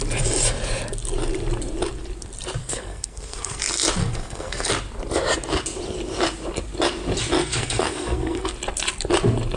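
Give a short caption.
Crunching and chewing of crisp raw lettuce and shredded kohlrabi salad eaten by hand, a run of short crackly crunches with wet mouth sounds.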